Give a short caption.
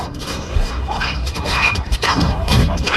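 Staffordshire bull terrier giving short, high whimpers as it strains eagerly on its lead, over a run of scuffing clicks and footsteps.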